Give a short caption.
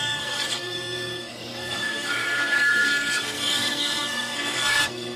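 Stationary woodworking power tools running in a shop, including a belt sander grinding the face of a glued-up hardwood block.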